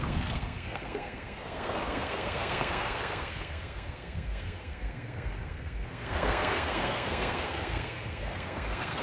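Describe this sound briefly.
Sea surf.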